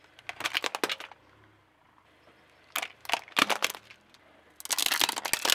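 Hard plastic toys cracking and snapping under a car tyre as it rolls over them, in three bursts of quick crackling breaks.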